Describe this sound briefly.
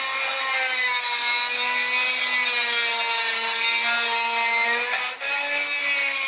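An old 1990s Dremel rotary tool running with a small grinding bit pressed into a bolt hole in a metal mounting plate, grinding the tapered bottom of the countersink flat. Its motor whine is steady but its pitch sags and recovers as the bit is loaded.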